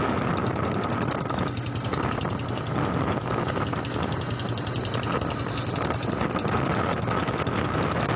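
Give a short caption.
Royal Enfield Bullet's single-cylinder four-stroke engine running steadily at low rpm, with its typical 'dug dug' thump.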